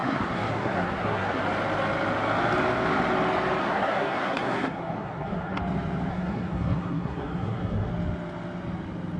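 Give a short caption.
Farm tractor's diesel engine running under load, hauling a trailer through deep mud.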